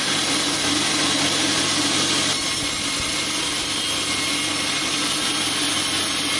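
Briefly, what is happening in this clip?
Band sawmill blade cutting lengthwise through a teak log, a loud steady sawing noise from the machine that shifts in pitch a few times.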